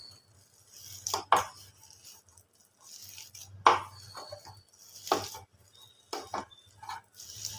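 Hands kneading a wet pakora batter of grated potato, gram flour and rice flour in a stainless steel bowl, with several sharp knocks against the bowl.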